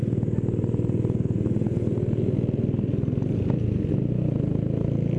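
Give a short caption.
Motorcycle engine running under way.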